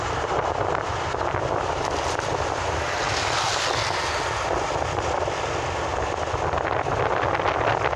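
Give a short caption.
Steady drone of road, wind and engine noise from a vehicle driving at speed on a highway, swelling in places as other traffic passes close by.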